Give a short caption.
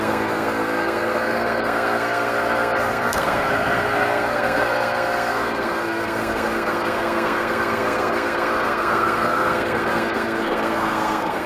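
Motor scooter's small engine running at steady cruising speed with the rush of riding past the microphone.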